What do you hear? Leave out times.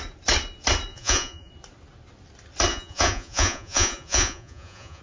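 Plastic-faced mallet striking the lever and wrench of a seized diesel exhaust brake clamped in a vise, with metallic clinks. The strikes come in quick runs of several blows with pauses between. They are hammering the rusted shaft loose after heating and penetrating oil.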